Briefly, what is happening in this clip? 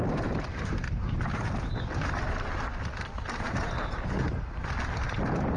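Downhill mountain bike descending a rough track: constant wind buffeting on the on-board camera's microphone, with tyre rumble and frequent knocks and rattles from the bike.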